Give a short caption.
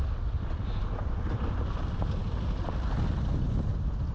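Wind buffeting the microphone of a moving vehicle's camera: a steady low rumble at an even level.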